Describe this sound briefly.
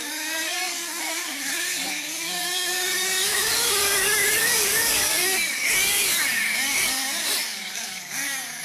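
Small nitro engine of a radio-controlled monster truck revving up and down over and over as it is driven, its high whine rising and falling in pitch.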